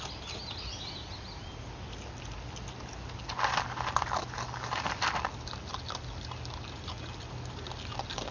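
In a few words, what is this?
raccoon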